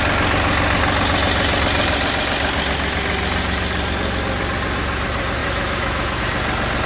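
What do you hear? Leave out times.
Ford 333 tractor's engine idling steadily.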